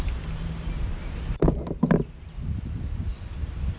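A single sharp knock about one and a half seconds in, followed by two fainter ones, over a low rumble of wind on the microphone.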